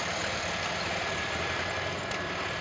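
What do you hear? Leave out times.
Antique farm tractor engines running steadily as a line of old tractors drives past, including John Deere tractors.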